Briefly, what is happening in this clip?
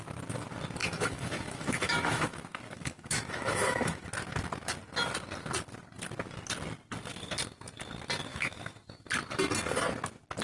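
Two people eating rice and chicken curry by hand off steel plates: faint chewing and mouth sounds with many scattered small clicks and smacks, close to the microphone.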